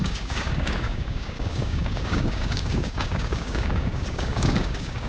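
Mountain bike ridden fast down a loamy forest dirt trail, heard from the rider's camera: a heavy, steady wind rumble on the microphone, with frequent quick rattles and knocks from the bike as it goes over the ground.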